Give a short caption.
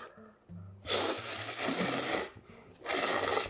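A man slurping tonkotsu ramen noodles off chopsticks.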